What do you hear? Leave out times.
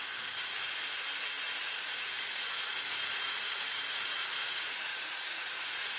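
A die grinder with a long-shank bit grinding the roof of a cast-iron small-block Chevy intake port under heavy pressure, removing metal to raise the roof. It makes a steady high whine whose pitch wavers slightly as the bit is loaded.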